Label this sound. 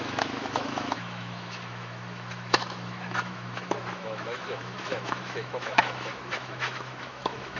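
tennis ball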